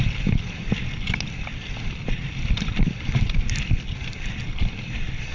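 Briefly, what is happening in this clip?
Mountain bike ridden fast over a rough dirt trail: a steady rumble from the tyres and rattling of the bike, broken by frequent knocks and thumps from bumps in the track.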